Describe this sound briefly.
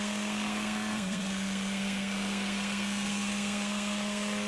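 Praga R1T race car's engine heard from inside the cockpit under hard acceleration.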